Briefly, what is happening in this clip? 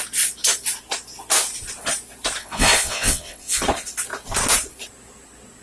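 Light clanks and clicks of a pressure canner's metal lid and a jar lifter being handled, in an irregular run of knocks.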